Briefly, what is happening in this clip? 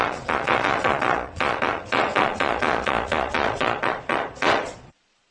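Kitchen knife chopping a red onion on a cutting board.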